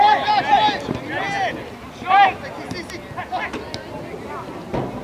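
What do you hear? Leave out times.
Voices shouting across an outdoor soccer pitch during play.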